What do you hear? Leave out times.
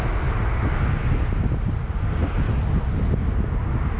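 Wind buffeting the microphone of an action camera on a moving bicycle: a steady low rumble.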